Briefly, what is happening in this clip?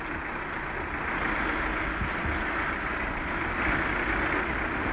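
Steady traffic noise from a car driving slowly just ahead, mixed with the even rush of air on a moving bicycle's camera microphone.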